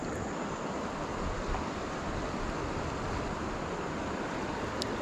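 River current flowing steadily past the kayak, heard as an even hiss, with a single small click about four and a half seconds in.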